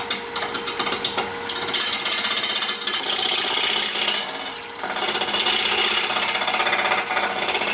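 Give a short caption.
Lathe gouge cutting a spinning resin-and-burl hybrid blank: a loud, steady scraping hiss of the cut.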